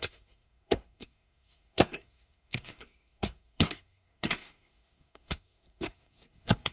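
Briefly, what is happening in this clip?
A metal detector sounds short beeps at several different pitches over a weak buried target.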